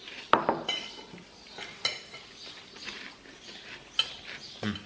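Metal spoon clinking and scraping against a white ceramic bowl while eating: about six separate clinks, the loudest about half a second in, one ringing briefly.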